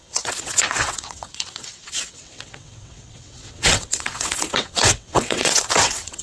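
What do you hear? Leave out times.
Glossy slime being squished, stretched and folded by hand: a quick, irregular run of sticky clicks and pops.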